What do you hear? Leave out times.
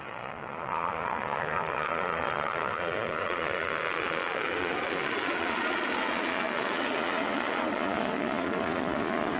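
Formation of Aermacchi MB-339 jet trainers flying overhead.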